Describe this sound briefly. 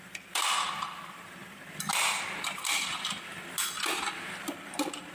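Toy garbage truck handled on a tabletop.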